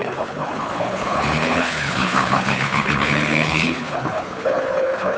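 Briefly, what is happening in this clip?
Large escort motorcycle's engine passing close by, rising in pitch as it approaches and falling as it moves away, with crowd voices along the road.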